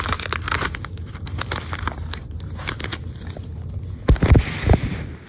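Baseball cards being handled close to the microphone: rustling, crinkling and small clicks, then a few heavy thumps about four seconds in.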